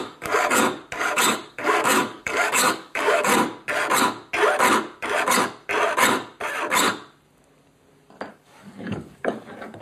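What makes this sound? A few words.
saw file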